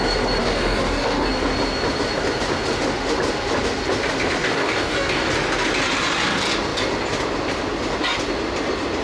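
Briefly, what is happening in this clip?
A work train of flatcars and open hopper cars rolling past, with a steady rumble and rattle of the cars and the clickety-clack of wheels over rail joints.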